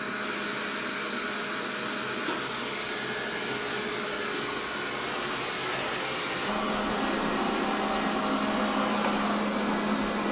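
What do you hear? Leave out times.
Xiaomi Mijia robot vacuum cleaner running: a steady whir from its suction fan and brushes over a low steady hum.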